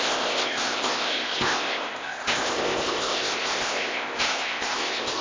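Loud, sustained gunfire close by, the shots running together into a dense clatter. It eases briefly just past two seconds, then picks straight back up.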